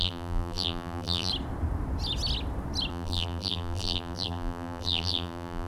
Spichrzowa, Gorzów Wielkopolski, Polska - Birds on the east boulevard
Birds around the east boulevard by the river.